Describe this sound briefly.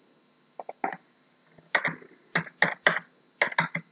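Typing on a computer keyboard: a dozen or so keystrokes in short irregular runs with pauses between, entering a name into a form.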